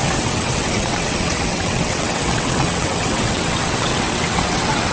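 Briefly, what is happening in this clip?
Creek water running and splashing over granite boulders and small cascades of a waterfall: a steady wash of flowing water.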